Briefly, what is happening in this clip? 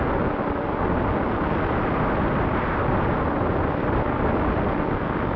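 RC plane in flight heard from its onboard camera: loud wind rush over the microphone with the steady whine of the electric brushless motor and propeller.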